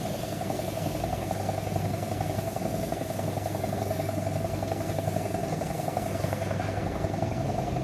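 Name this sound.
spray gun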